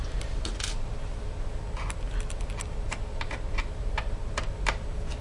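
Irregular small sharp clicks and ticks of a pentalobe screwdriver working out the tiny bottom-case screws of a MacBook Air, with the driver and screws knocking lightly against the case. A faint steady hum runs underneath.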